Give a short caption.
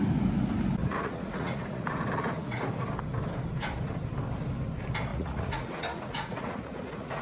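Diesel engine of a heavily loaded multi-axle lorry labouring at low speed on a steep climb, a steady low drone.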